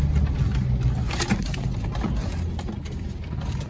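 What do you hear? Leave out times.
Jeep driving along a rough dirt trail, heard from inside the cab.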